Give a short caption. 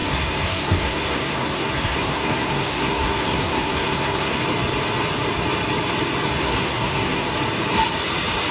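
Band sawmill blade cutting lengthwise through a large teak log, with a steady hissing saw noise over the running machine.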